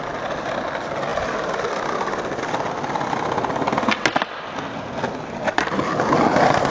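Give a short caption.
Skateboard wheels rolling over paving and road, the rumble swelling and fading as the board passes. Several sharp clacks of the board striking the ground break through it.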